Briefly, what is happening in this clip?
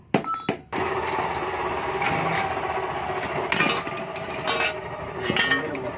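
Hammer blows on the split steel shell of a stock Yamaha F1ZR two-stroke muffler.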